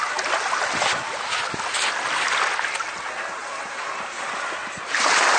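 Small sea waves washing onto a sandy shore, with one louder wash rising and falling about four and a half seconds in. A few short scuffs or rustles come earlier.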